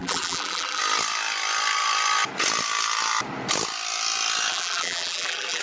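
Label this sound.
power ratchet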